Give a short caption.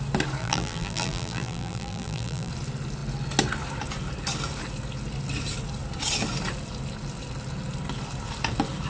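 Thick sugar syrup boiling and bubbling in a small stainless steel pot on a gas burner, being cooked down to the thread stage. A metal spoon stirs and dips in it, tapping and clicking against the pot at irregular moments, over a steady low hum.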